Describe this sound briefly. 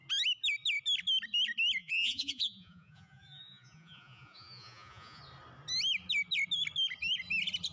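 Oriental magpie-robin singing.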